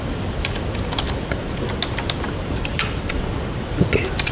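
Computer keyboard keys tapped in a faint, irregular run of single clicks as a password is typed.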